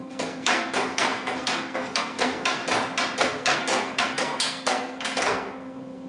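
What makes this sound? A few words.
hammer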